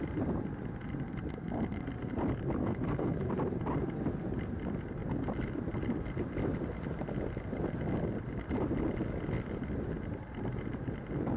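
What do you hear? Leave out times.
Wind buffeting and rattling from a handlebar-mounted camera on a bicycle riding along a paved road, with scattered knocks from bumps.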